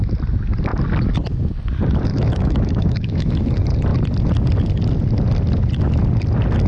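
Strong squall wind blasting over the microphone on a small sailboat's deck: a loud, steady low roar with many sharp crackles and slaps mixed through it.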